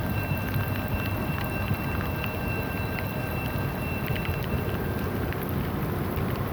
Rua da Praia, Pinhão, Portugal - Noite, chuva - Rua da Praia, Pinhão, Portugal
Noite, chuva - Rua da Praia, Pinhão, Portugal Mapa Sonoro do Rio Douro. Night and rain in Pinhao, Portugal. Douro River Sound Map
19 February 2014